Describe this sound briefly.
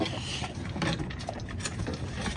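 Rottweiler puppy eating greedily from a stainless steel bowl on wooden deck boards: steady chewing with irregular clicks and clanks as its muzzle pushes the metal bowl around.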